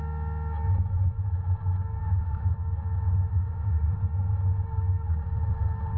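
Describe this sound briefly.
Logbullet miniforwarder's engine running, with a steady whine over a low rumble.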